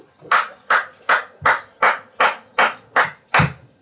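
Rhythmic hand claps: about nine evenly spaced claps, a little under three a second, each ringing briefly in the room.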